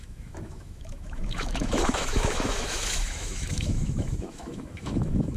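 Hooked queenfish splashing at the surface as it is lifted from the water, a loud rush of splashing for a second or two from about a second in. Wind buffets the microphone throughout.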